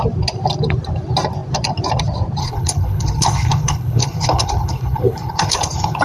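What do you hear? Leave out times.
Ratchet wrench with a spark plug socket clicking in short, irregular runs of ticks as spark plugs are loosened from the engine.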